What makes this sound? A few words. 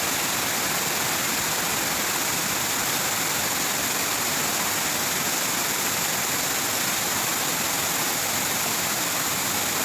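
rain and waterfall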